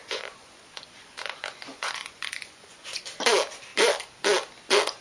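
A young child blowing raspberries through pursed lips: faint at first, then from about halfway a run of short, loud sputtering bursts, about two a second.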